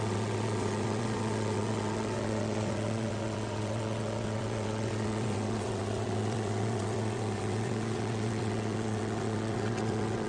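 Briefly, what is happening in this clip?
Pontoon boat's engine running at a steady speed, a constant drone that does not change in pitch.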